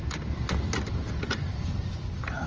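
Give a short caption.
Small screws being undone by hand with a screwdriver from an access panel on a satellite terminal's housing: scattered light metallic clicks and ticks.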